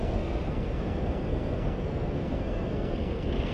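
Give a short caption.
Loud, steady wind rushing over the microphone of a selfie-stick camera on a tandem paraglider in flight.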